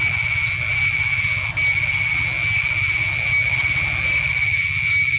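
Steady insect chorus: a constant high-pitched drone that does not change, over a steady low hum, with a couple of faint ticks.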